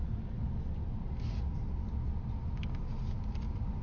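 Steady low rumble of a double-decker passenger train running, heard from inside the coach, with a faint steady hum. A short hiss comes about a second in, and a few light clicks near the end.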